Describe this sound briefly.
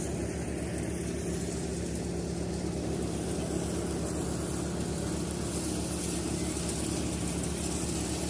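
Tractor engine running steadily.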